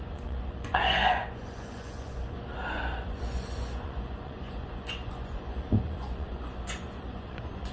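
A woman's loud, sharp snorting breath about a second in, then a softer breath near three seconds, while she eats. A short knock comes near six seconds, with a few faint clicks.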